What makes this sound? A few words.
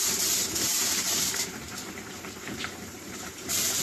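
simmering pan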